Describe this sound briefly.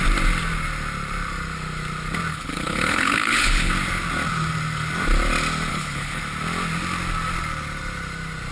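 2005 Honda CRF450R's single-cylinder four-stroke engine revving up and down through a motocross lap, rising and falling with the throttle.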